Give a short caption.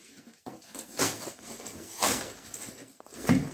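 Cardboard shipping box being torn open and its flaps pulled back: irregular ripping, scraping and rustling of cardboard, with a few knocks.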